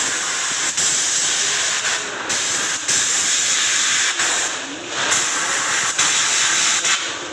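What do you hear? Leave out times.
Airbrush spray gun spraying paint on compressed air: a steady hiss that drops out for a moment several times as the trigger is eased off and pressed again.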